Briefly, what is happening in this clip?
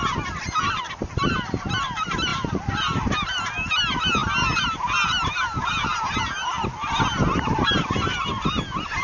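A dense chorus of many seabirds calling over one another, short rising-and-falling calls overlapping without a break, with wind rumbling on the microphone.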